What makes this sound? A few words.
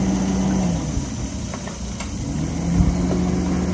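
motor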